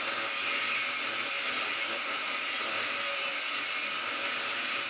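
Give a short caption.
Handheld electric disc sander running steadily as it strips paint from a wooden gate, a high motor whine over the rasp of the disc on the wood.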